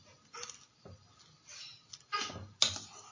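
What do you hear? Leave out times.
Metal spoon stirring milk in a steel pan.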